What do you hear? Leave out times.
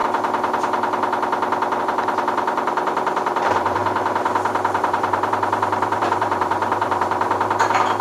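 LG direct-drive washing machine drum spinning at a steady speed during the intermediate spin between wash and rinse, with a steady motor whine and an even, fast whirring pulse.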